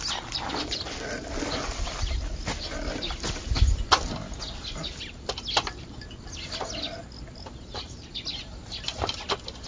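Handling noises from harvest work: scattered clicks, knocks and rustles from a folding step ladder and plastic harvest crates being moved, with two sharp knocks and a dull thump about three and a half seconds in.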